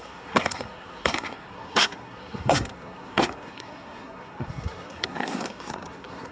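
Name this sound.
camping gear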